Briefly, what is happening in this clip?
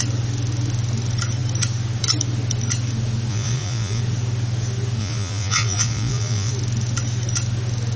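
Opened Seagate Momentus 5400.6 2.5-inch laptop hard drive running with its cover off: a steady low hum from the spinning platter and spindle motor.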